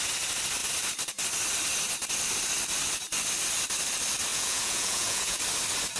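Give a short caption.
Electric motor-driven abrasive wheel grinding a steel lathe bed way flat: a steady grinding hiss.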